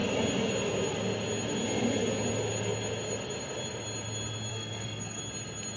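Aeroexpress ESh2 Stadler KISS double-deck electric train running past, its wheels rolling over the rails as the last cars go by. The rolling noise fades from about three seconds in as the train pulls away, leaving a steady hum.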